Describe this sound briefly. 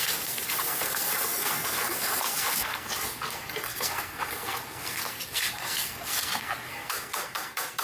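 Wire whisk stirring wet frying batter in a plastic bowl: irregular clicking and slapping of the wires against the bowl and through the batter.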